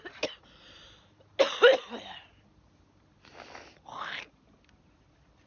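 A woman coughing hard: two short sharp coughs, then a louder, harsh cough about one and a half seconds in, followed by a rasping breath. It is a smoker's cough after smoking cigarette after cigarette.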